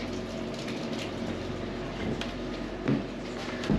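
Footsteps on wooden temple steps: two heavy thuds a little under a second apart near the end, over a steady ambient background.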